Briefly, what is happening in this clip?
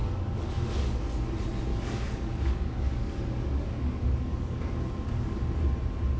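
Steady low machine rumble and hum, with a few sharp clicks and one louder knock late on.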